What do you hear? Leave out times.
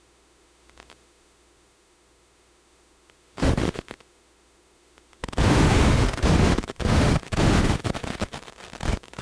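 Steady static hiss from an analog FPV video receiver, breaking into loud crackling bursts of noise as the radio video signal drops out.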